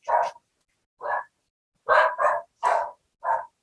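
A small dog barking in the background: about six short, sharp barks spread unevenly across the few seconds, two of them close together near the middle.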